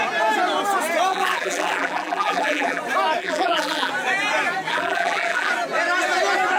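Crowd chatter: many people talking at once, their voices overlapping continuously with no single speaker standing out.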